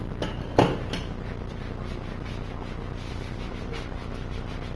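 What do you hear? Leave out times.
Hand squeegee rubbing over vinyl flame graphics on a car hood in short repeated strokes, over a steady background hiss.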